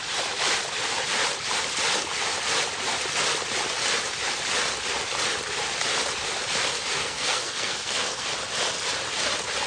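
Shallow seawater splashing and swishing as a mesh net is dragged through it by people wading: a steady rushing hiss that swells and fades every half second or so.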